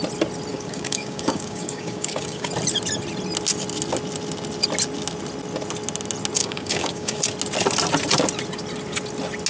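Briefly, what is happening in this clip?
Wire cutters and strippers working insulated electrical wire: scattered small snips, clicks and rustles at irregular moments, over a steady faint hum.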